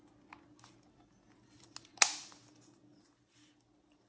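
Plastic Easter egg being pressed shut over a tight load of Starburst candies: a few light clicks, then one sharp snap about two seconds in as the halves click together, followed by a brief rustle. A faint steady hum runs underneath.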